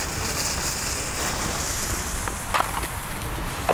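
Steady hiss of lit smoke fireworks as their fuses and smoke charges burn, with two short knocks in the second half.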